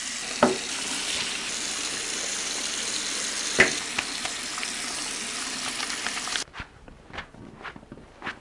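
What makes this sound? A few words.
water tap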